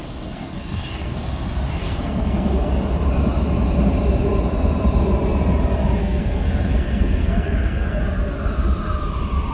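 Oslo Metro MX3000 train pulling into the platform: the low rumble of wheels and running gear swells as it draws alongside. In the last few seconds a whine falls steadily in pitch as the electric motors brake the train to a stop.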